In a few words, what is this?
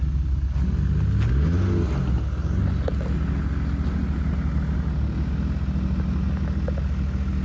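4WD engine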